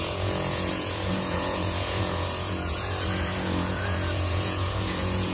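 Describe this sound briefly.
Disinfectant sprayer running steadily.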